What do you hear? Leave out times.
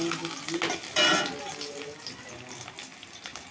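Hot oil sizzling in a kadai as food goes in, with the clicks and scrapes of a metal spatula stirring.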